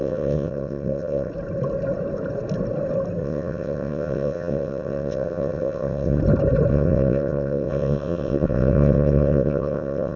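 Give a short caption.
Underwater sound of scuba diving.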